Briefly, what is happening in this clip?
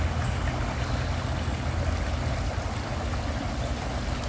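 Water of a shallow woodland creek running over a low line of rocks: a steady rush of moving water, with a low rumble underneath.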